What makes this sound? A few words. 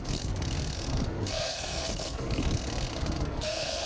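fishing reel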